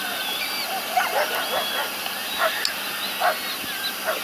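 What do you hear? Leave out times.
Waterbirds calling faintly across an open lake, with small birds chirping high over a faint background hiss.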